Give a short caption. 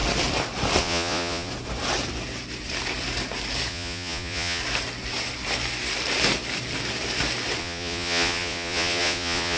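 White tissue packing paper crinkling and rustling without a break as a wrapped stone is unwrapped by hand.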